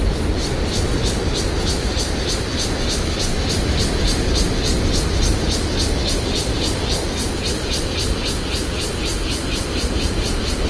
興昌村, Donghe Township - Waves and cicadas
Waves and cicadas, In the woods, The weather is very hot